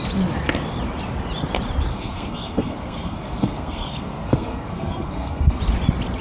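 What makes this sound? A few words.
bird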